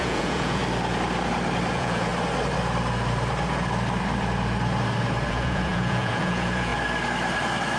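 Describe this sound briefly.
Diesel engines of a passenger multiple-unit train running steadily alongside the platform: a low engine hum with a deep rumble beneath and a thin, steady high whine.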